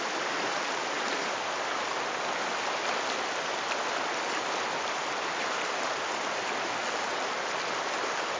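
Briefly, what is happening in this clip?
Fast, shallow mountain river rushing steadily over a rocky bed.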